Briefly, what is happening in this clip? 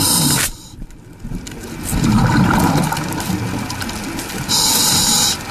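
A scuba diver breathing through a regulator underwater.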